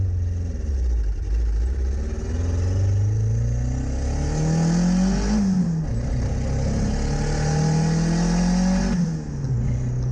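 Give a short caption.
Turbocharged Honda D16Z6 engine heard from inside the Del Sol's cabin, revving up hard through two gears with a shift between.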